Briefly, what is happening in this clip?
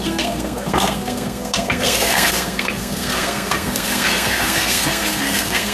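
Beaten eggs sizzling in a hot stainless-steel frying pan while a wooden spatula stirs and scrapes them into scrambled eggs.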